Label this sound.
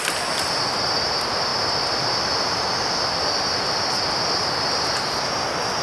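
insect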